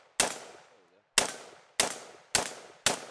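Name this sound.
rifle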